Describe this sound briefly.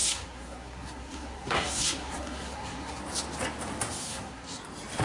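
A side-by-side tire being worked off a beadlock rim by hand.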